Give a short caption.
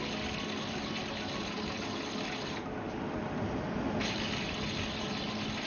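A pulse EDM rig running: a steady rushing, like running water, from the dielectric fluid flushing at the work.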